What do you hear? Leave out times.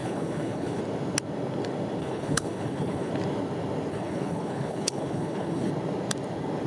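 Steady rumble and hiss inside a car's cabin while it sits in slow traffic.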